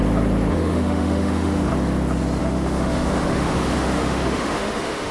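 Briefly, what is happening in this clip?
Added soundtrack.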